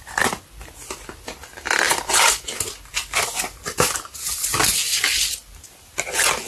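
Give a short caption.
A small cardboard gift box being opened by hand and a plastic cream jar taken out of it: scattered rustles, scrapes and light clicks.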